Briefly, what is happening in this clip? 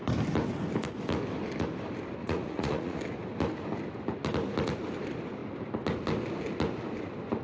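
A fireworks display going off in rapid succession: a continuous barrage of pops, bangs and crackles.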